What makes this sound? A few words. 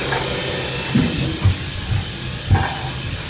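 elevator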